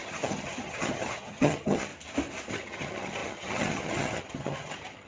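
Groceries being rummaged in a cardboard box: packaging rustling, with several knocks as items and the box are handled, the loudest about one and a half seconds in.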